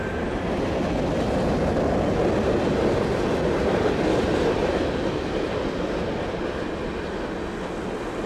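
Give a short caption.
Freight cars of a long CN freight train rolling past with a steady rumble and wheel clatter.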